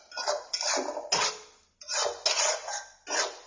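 Steel spatula scraping and stirring thick frying masala around a frying pan, in quick repeated strokes about two or three a second, with a short pause about one and a half seconds in. The strokes stop just before the end.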